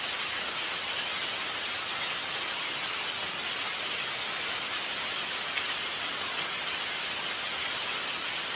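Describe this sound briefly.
Steady rain falling, a constant hiss that holds evenly throughout.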